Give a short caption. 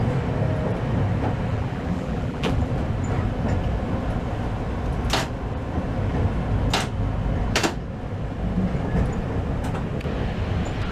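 Toden Arakawa Line streetcar running, heard from inside the cab: a steady low rumble of wheels and running gear under a faint motor hum, with sharp clicks at irregular intervals.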